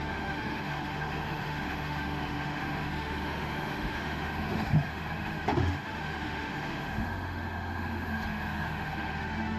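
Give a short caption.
Valtra 8350 tractor's diesel engine running steadily, driving the forestry crane's hydraulics as it unloads logs.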